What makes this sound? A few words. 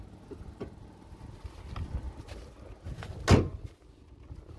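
car hood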